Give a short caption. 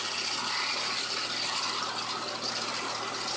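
Large circular sawmill blade ripping lengthwise through a log, a loud grainy cutting noise over the steady drone of the mill's drive.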